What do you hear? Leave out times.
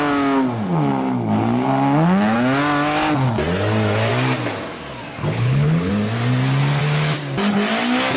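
Modified off-road 4x4 engines revving hard in repeated surges that climb and fall, with noisy spikes from wheels spinning and clawing at mud.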